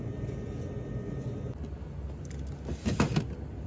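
Steady low hum of refrigerated store cases. About three seconds in there is a brief rustling knock as items are handled.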